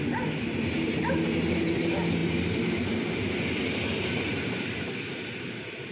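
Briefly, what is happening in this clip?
PolRegio EN57 electric multiple unit pulling away and rolling past close by, with a low motor whine.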